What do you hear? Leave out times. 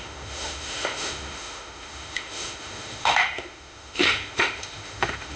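Electric blade coffee grinder run in about six short pulses, regrinding coffee. Its motor whines up and drops back in pitch with each press.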